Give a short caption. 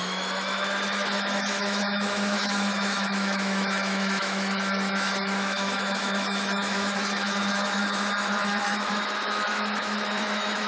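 Corded electric random orbital sander switched on and running at a steady pitch, its pad sanding hardened fiberglass on a steel mini-bike frame's steering neck.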